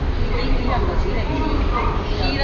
高雄車站, Sanmin Dist., Kaohsiung City - Walk into the MRT station
Walk into the MRT station, Construction sound
Kaohsiung City, Taiwan, March 2018